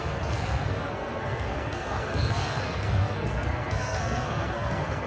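Indoor volleyball match: ball thumps and short high sneaker squeaks on the court floor, over a busy background of crowd voices.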